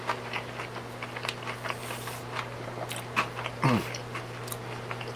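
Chewing a mouthful of crispy vegetable samosa: small, irregular crunches and mouth clicks, with a short falling "mm" hum about three and a half seconds in.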